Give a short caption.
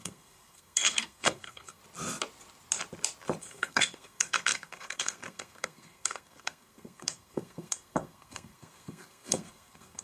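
Wooden jig parts handled on a wooden workbench: a slotted wooden arm sliding and rubbing over its pin and bolt, with many light wooden knocks and clicks and a few longer scraping rubs.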